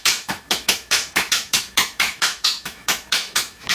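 A quick, even run of sharp clicks, about five a second.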